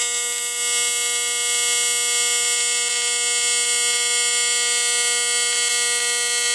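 TIG welding arc on 1/8-inch mild steel, run from a Canaweld MIG Pulse 201 multi-process welder: a steady, even-pitched electric buzz with a hiss above it.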